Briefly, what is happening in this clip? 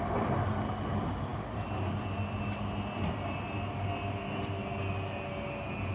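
JR East E235 series electric train running, heard from inside a motor car: rumble of the wheels on the rails.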